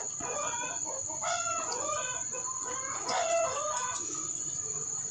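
Chickens calling in the background, with two long, pitched calls about one and a half and three seconds in, typical of a rooster crowing.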